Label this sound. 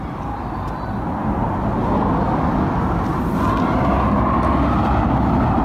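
vehicle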